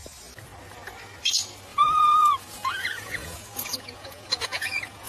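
Baby macaque calls: a clear, high coo held steady for about half a second, just after a sharp click, followed by a couple of shorter rising squeaks.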